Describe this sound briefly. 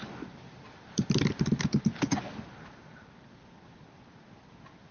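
Typing on a computer keyboard in quick runs of keystrokes.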